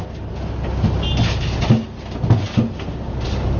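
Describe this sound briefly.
Heavy diesel machinery running as a steady low drone.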